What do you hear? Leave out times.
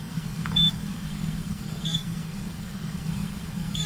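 Candy Rapido washing machine control panel beeping as its option buttons are pressed.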